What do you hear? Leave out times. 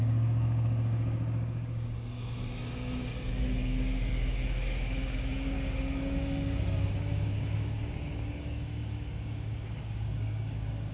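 Heavy diesel truck engines labouring up a steep grade, a steady deep drone.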